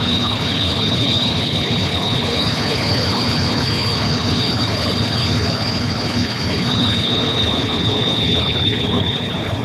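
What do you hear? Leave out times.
Loaded dump truck's diesel engine running as it crawls over rough ground.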